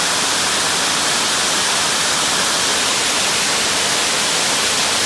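Small woodland waterfall cascading over rocks: a steady, even rush of falling water.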